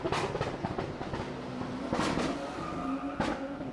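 Tuned Nissan Skyline's engine pulling away with sharp exhaust bangs cracking out over it, a few near the start, a loud one about two seconds in and another a little after three seconds; the sound fades as the car moves off.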